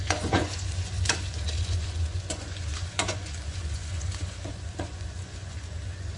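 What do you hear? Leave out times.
Eggs with chopped onion and coriander leaves sizzling in oil in a small frying pan, while a metal fork stirs them and clicks and scrapes against the pan again and again. A steady low hum runs underneath.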